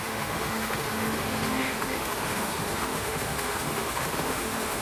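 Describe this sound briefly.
Steady rush of running water, stream- or waterfall-like.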